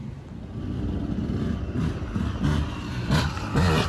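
Motorcycle engine revving up and down under changing throttle, with two short, loud surges of throttle in quick succession near the end.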